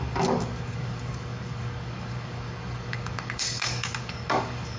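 A cluster of about five sharp metal clicks from a combination wire stripper/cutter being handled and closed on a wire to cut its old terminal off at the crimp, over a steady low hum.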